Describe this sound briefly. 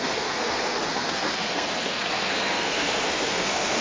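Small stream of water splashing down over rocks in a steady rush.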